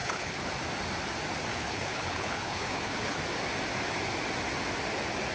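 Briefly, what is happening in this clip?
Steady rushing water: a continuous, unchanging hiss of falling or flowing water.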